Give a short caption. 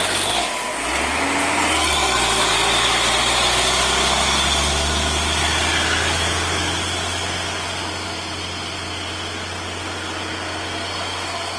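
Diesel truck engines working hard up a steep climb as the trucks pass and pull away.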